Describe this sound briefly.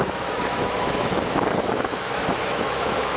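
Wind buffeting the microphone over the steady running and road noise of a moving golf cart.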